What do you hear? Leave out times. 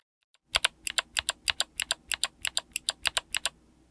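Fast two-handed typing on a mechanical keyboard with Kailh Arctic Fox clicky switches, SA-profile doubleshot ABS keycaps, an FR4 plate and an aluminium case: a dense, uneven stream of sharp clicky keystrokes.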